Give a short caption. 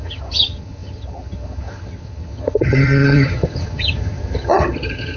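Livestock bleating.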